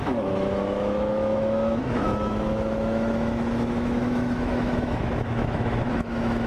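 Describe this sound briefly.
Motorcycle engine with heavy wind rush, heard from the rider's seat while riding: steady cruising.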